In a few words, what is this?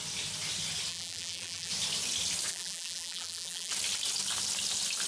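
frying fish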